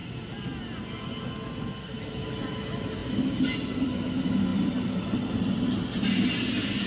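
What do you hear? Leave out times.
A departing express train's wheels squealing and grinding loudly against the rails in several high-pitched tones over a low rolling rumble, as WAP-7-hauled LHB coaches move slowly past.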